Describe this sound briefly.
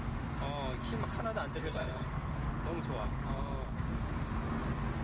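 Used Ford Transit van driving at road speed, its engine and road noise heard from inside the cab as a steady low drone. The van runs without shaking, and the seller judges the engine and gearbox to be fine.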